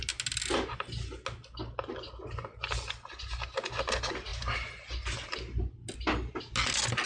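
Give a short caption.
Small screwdriver and tiny screws clicking and tapping against a laptop's plastic base as Torx T5 screws are taken out. Irregular sharp clicks with a couple of brief rubbing sounds, over a low steady hum.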